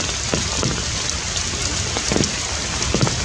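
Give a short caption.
Steady rain falling, with louder single drops landing close by at irregular moments.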